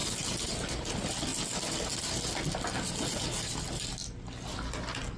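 Crinkling of a plastic cereal bag and the light patter of flakes being poured and handled, a quiet irregular rustle that fades out near the end.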